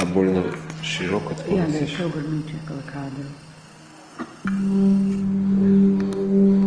Tisto sončno popoldne sem s prijateljico v centru Nove Gorice snemal sejo Bioloških Ritmov in Signalov Goriških Vrtnic. Ritmi in frekvence so se skozi čas spreminjale, kar nama je lepo dalo vedet v kakšnem vzdušju so takrat bile vrtnice. Posnetek v živo je dolg priblizno eno urco, uraden posnetek (brez zvokov okolice, zivali, ljudi in avtomobilov) bo naknadno tudi še objavljen v boljši studijski zvočni kvaliteti.
Več informacij o poteku snemanja in strukturah Bioloških Ritmov Vrtnic iz tistega popoldneva bodo še naknadno objavljene tudi na moji spletni strani..
Slovenija, 4 August, ~17:00